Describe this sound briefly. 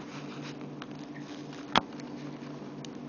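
Small sharp metal clicks from a silver padlock clasp on a bracelet being worked open and shut between the fingers, about seven clicks at uneven intervals over a steady low hum.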